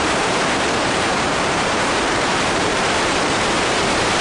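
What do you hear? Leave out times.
Steady, even hiss like radio static from the analog FPV video link's audio channel, with no motor or propeller sound in it.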